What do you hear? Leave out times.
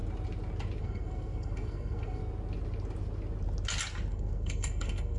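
Boat-trailer coupler and safety chains clinking and rattling as the trailer is hitched to a tow ball.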